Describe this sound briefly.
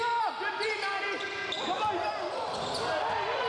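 Live pickup of a basketball game in an echoing gym: a basketball bouncing, many short sneaker squeaks on the court floor and players' shouts.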